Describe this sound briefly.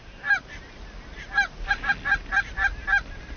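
Goose honking: a few single short honks.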